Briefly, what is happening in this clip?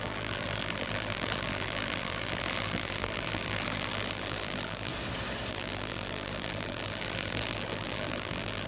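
Rice and chicken thighs sizzling in a nonstick frying pan while a spatula stirs them, with a few sharp taps of the spatula against the pan, over a steady mechanical hum.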